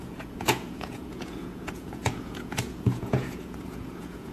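Trading cards being thumbed through by hand, with about five sharp clicks as the stiff cards snap against each other.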